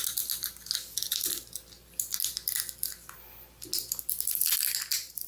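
Packaging wrap being handled and crinkled, in four short bursts of sharp crackles with quiet gaps between them.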